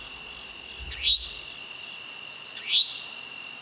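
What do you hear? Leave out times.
Evening insect chorus holding two steady high-pitched tones.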